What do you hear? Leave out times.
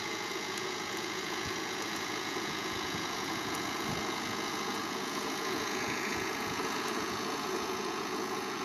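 Fiat 640 tractor's four-cylinder diesel engine running steadily while it drives a rotavator through sandy soil.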